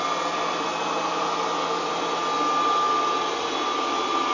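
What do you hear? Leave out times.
Fmart E-R550W(S) robot vacuum running in its spot (circular) cleaning mode: a steady rushing hiss from its suction motor with a constant high-pitched whine over it.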